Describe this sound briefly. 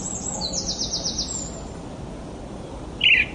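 Songbirds chirping and singing in separate short phrases of high whistled notes and fast trills, with pauses between them, over a steady low background noise.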